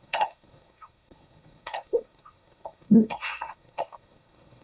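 A few scattered computer mouse clicks, with a louder, duller thump just after three seconds in.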